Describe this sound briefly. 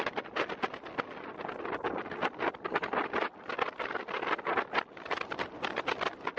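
Wind buffeting the microphone in irregular gusts and rumbles.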